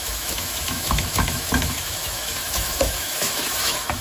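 Sliced onions frying in a large aluminium pot while a wooden spoon stirs them: a steady sizzle with irregular scrapes and knocks of the spoon against the pot, the loudest knock about three seconds in.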